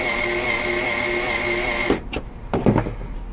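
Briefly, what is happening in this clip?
Drill driver spinning the cutter shaft of a Hornady case trimmer, with an RCBS three-way cutter trimming, chamfering and deburring a brass case.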